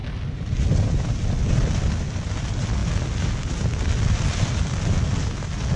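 Rain falling on a tent with wind gusting against it, heard from inside the tent; it grows louder about half a second in.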